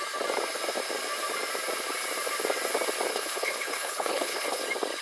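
Milling machine spindle running with a drill bit cutting into a metal model-engine head: a steady whine of a few held tones over a dense scratchy rasp from the cut.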